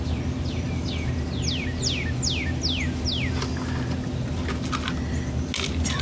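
A bird singing a run of quick downward-slurred whistles, about three a second, for about two seconds. About five and a half seconds in comes a sharp click, the loudest sound, followed by brief rustling, all over a steady low hum.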